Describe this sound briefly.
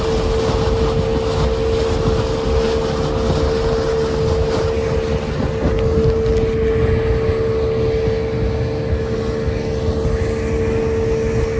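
Yamaha outboard motor running steadily at speed, one unchanging pitch, pushing an open fibreglass fishing boat through choppy water, with the rush of water and spray along the hull and wind on the microphone.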